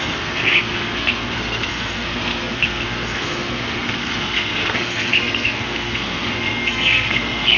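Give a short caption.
A flock of young ducklings peeping, many short high calls overlapping.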